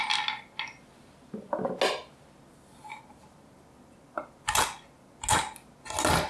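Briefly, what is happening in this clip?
Plastic wrap crinkling and rustling as a log of cookie dough is shaped and rolled inside it. After a short pause and a couple of brief clatters, a chef's knife chops whole almonds on a wooden cutting board.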